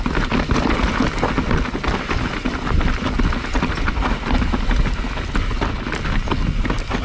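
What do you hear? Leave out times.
Mountain bike riding over rocky singletrack: a steady rumble of tyres on dirt and stone, with frequent sharp rattles and knocks from the bike over rocks.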